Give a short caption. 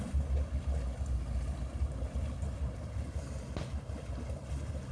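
Wind buffeting the microphone, an uneven low rumble.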